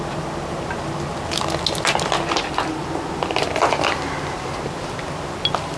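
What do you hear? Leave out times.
Champagne cork batted by a kitten, tapping and clattering across a wooden floor in two quick flurries of light clicks, with some rustling as the kitten scrambles along a curtain.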